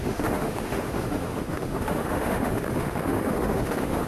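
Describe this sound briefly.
Wind buffeting the microphone over waves washing against shoreline rocks, a rough, steady rush.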